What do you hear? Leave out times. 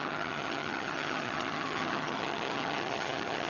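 Fire truck siren wailing as the truck moves off.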